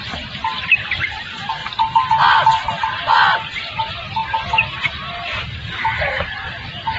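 Livestock bleating twice, about two and three seconds in, among short, repeated high peeps.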